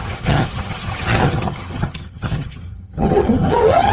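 Tent door zipper pulled in several short strokes, with nylon tent fabric rustling. Near the end comes a brief voice sound that wavers up and down in pitch.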